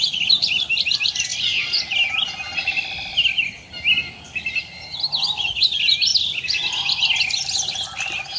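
Many songbirds chirping and singing at once, quick overlapping whistles and chirps, with a lower steady trill twice, cutting off suddenly at the end.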